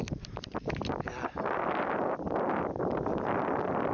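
Wind buffeting the camera microphone: a loud, rumbling rush with crackles over the first second and a half.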